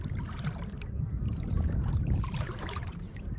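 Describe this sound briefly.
Shallow seawater splashing and lapping irregularly close to the microphone, over a low, uneven rumble.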